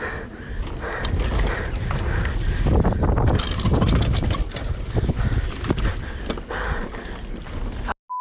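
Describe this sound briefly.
Wind rush and rattling of a downhill mountain bike's tyres and frame over a rough dirt trail, a steady noisy rumble full of small clatters.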